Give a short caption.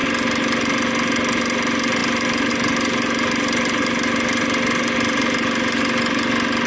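Film projector running steadily, a constant mechanical hum that does not change across the picture cuts.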